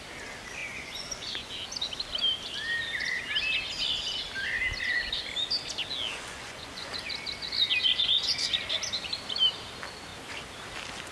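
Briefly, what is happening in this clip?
Small birds singing and chirping in repeated short phrases.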